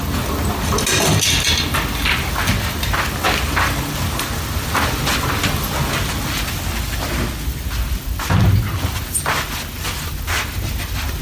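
Grand piano on a wheeled dolly being pushed across carpet: a steady low rolling rumble with scattered clicks and knocks from the piano and dolly. There is a loud knock about a second in and a louder one near eight and a half seconds in.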